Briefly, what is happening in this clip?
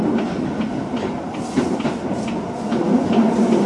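Osaka Metro 66 series electric train heard from on board.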